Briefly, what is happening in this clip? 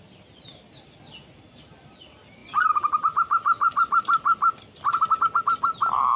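Zebra dove singing: a fast run of notes.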